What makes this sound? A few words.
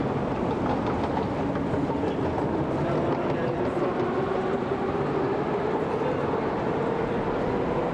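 metro train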